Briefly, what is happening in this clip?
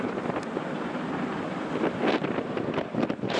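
British Railways Britannia class 7MT steam locomotive No. 70013 Oliver Cromwell running through at speed with its train, heard through heavy gusting wind noise on the microphone.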